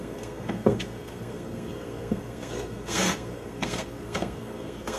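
Wooden framing lumber knocking and scraping as it is handled and set in place, with one sharp knock about a second in and several softer knocks and brief scrapes after it, over a faint steady hum.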